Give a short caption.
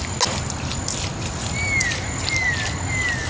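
About six sharp knocks at irregular intervals, two of them much louder than the rest, with small birds chirping in the background.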